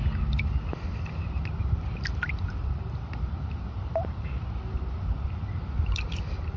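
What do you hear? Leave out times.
Wind rumbling on the microphone over small waves lapping and sloshing in shallow sea water, with scattered small splashes and clicks.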